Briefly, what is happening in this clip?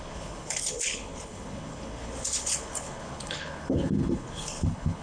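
Knife peeling and cutting red-skinned Irish Rooster potatoes: faint, short scraping strokes of the blade on the skin.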